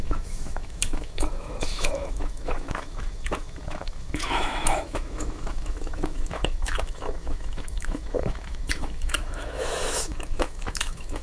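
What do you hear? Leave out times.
Close-miked eating of malatang: wet chewing with many small mouth clicks, broken by four slurps of noodles and broth.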